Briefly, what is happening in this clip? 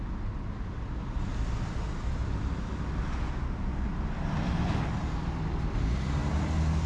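Road traffic at a city intersection: a steady rumble of car engines and tyres.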